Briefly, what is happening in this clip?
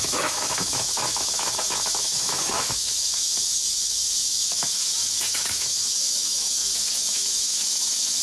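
A steady high hiss throughout.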